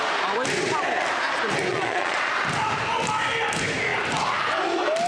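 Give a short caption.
A troupe doing a Polynesian group war dance: many sharp hand-slaps and stomps in unison, with shouted calls, over a cheering, shouting crowd.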